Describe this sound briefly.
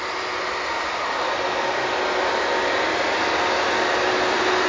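Steady mechanical noise of a working drilling rig's machinery: a constant rushing hum with a couple of steady tones in it, growing steadily louder.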